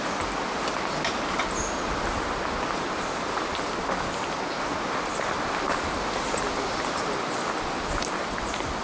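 Footsteps walking on a gravel trail: scattered, irregular crunches over a steady background hiss.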